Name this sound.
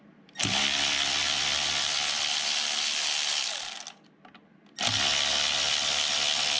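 power tool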